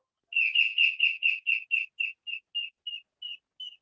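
A bird calling: a run of about fifteen short, high chirps at one pitch, quick at first, then slowing and fading.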